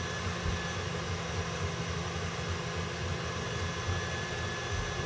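Electric tilt-head stand mixer running steadily, beating egg yolks and oil into an emulsion for a mayonnaise-like Caesar dressing: an even motor hum with a hiss of the beater churning in the steel bowl.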